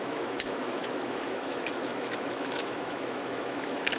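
A few sharp clicks over a steady background hiss: a small dog's teeth on a hard bone-shaped dog biscuit as it mouths and drops it. The loudest click comes about half a second in, and a few weaker ones follow around two to three seconds in.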